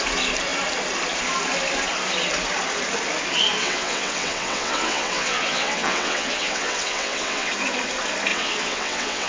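Steady rushing background noise with no clear call or other distinct event, apart from a faint short high sound about three seconds in.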